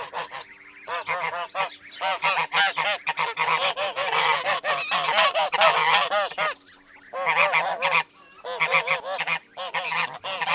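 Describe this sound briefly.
A flock of geese honking, many calls overlapping almost without a break.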